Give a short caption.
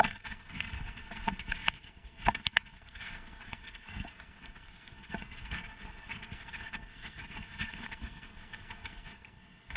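Mountain bike descending a dirt trail: tyres rolling and crunching over dirt and gravel, with frequent clattering knocks as the bike hits bumps and lands.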